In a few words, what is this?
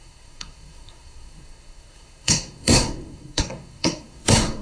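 hammer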